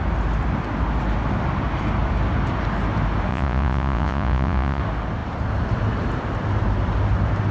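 Steady rumble of city road traffic, growing somewhat louder and deeper about five and a half seconds in.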